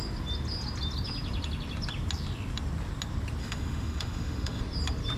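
Steady low rumble of wind on the microphone, with small birds chirping over and over and a few sharp clicks near the camp pot.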